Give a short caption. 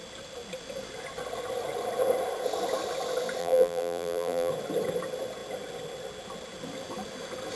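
Scuba diver's breathing heard underwater.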